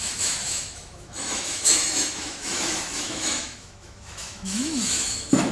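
Restaurant background noise while a woman chews a bite of braised duck head, with a short rising-and-falling hum about four and a half seconds in.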